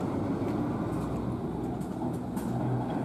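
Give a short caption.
Diesel city bus driving past.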